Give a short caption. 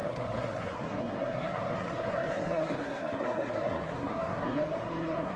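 Several 850cc-class racing boats' outboard motors running flat out, overlapping in a steady drone whose pitch drifts slowly up and down as the boats pass around the course.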